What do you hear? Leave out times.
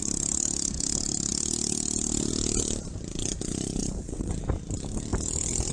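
Small motor scooters racing on a dirt track, their engines running with a steady drone and a high hiss.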